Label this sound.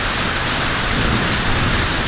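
rain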